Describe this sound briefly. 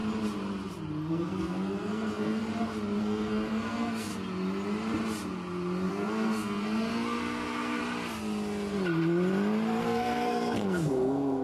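Car engines revving as cars pull away.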